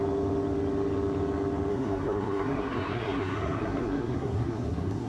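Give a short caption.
Flexwing microlight trike in flight.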